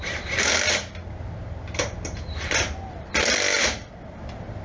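Cordless impact tool running wheel nuts onto a car wheel in two short bursts of hammering, about a second in and again near three and a half seconds, with light clicks of the socket between them. The nuts are only being nipped up, not torqued.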